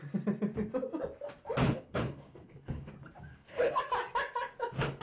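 Two men laughing hard in repeated bursts, with a few sharp knocks mixed in.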